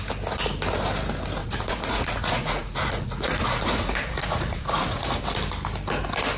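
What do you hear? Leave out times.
Empty crisp packet crinkling and rustling as a cat noses its head inside it.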